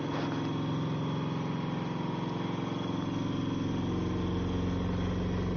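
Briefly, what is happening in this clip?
Croma 6.5 kg semi-automatic twin-tub washing machine's spin-dryer motor running steadily, the drum spinning to dry the clothes.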